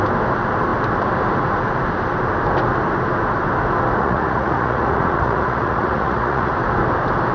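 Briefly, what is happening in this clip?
Steady, muffled road and wind noise inside a Volkswagen Scirocco's cabin at motorway speed, with tyre roar and a low engine drone.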